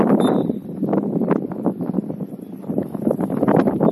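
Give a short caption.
Gusting wind on the microphone, rising and falling, with scattered small clicks.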